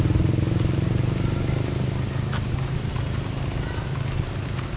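A motor vehicle engine running and slowly fading away, with a few faint clops of horse hooves on the asphalt.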